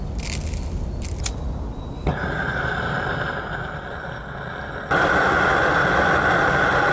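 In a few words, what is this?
gas burner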